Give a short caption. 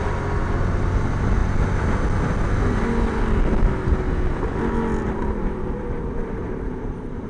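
Onboard sport-motorcycle engine running at road speed under heavy wind blast on the microphone, its pitch gliding up and down with the throttle.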